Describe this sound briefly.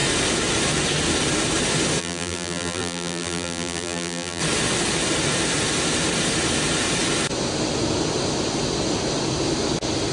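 Steady rushing noise of a grain dump: shelled corn pouring out of a grain truck's hopper gates into the pit, with the truck and the facility's machinery running.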